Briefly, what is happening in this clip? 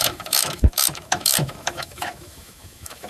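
Ratchet wrench clicking through a few strokes as a 10 mm fan-shroud bolt is backed out.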